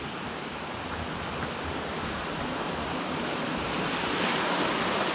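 Flowing stream running under a footbridge: a steady rushing noise that swells slightly midway. A bird chirps a few times near the end.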